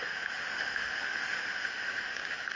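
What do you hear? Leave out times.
Whitewater river rapids rushing steadily around a kayak, with short sharp splashes scattered irregularly throughout.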